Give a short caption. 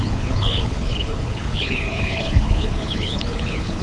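Small birds chirping in many short, quick calls scattered throughout, over a faint low rumble of outdoor background noise.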